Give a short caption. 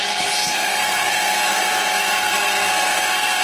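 CNC-converted Sieg X2 mini mill running with a steady motor whine.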